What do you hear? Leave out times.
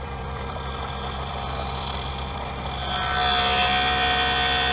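Automated optical lens edger grinding a plastic prescription lens to shape on its roughing wheel.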